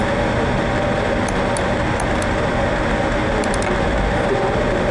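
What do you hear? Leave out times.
Computer mouse clicks, scattered and irregular, several in quick pairs, over a steady background hum.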